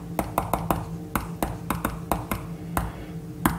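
About a dozen faint, sharp computer clicks at an uneven pace as the sum 2000 × 0.9608 is keyed into a calculator emulator, over a faint steady hum.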